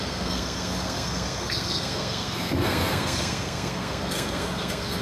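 A steady low hum over background noise, with a single thump about two and a half seconds in.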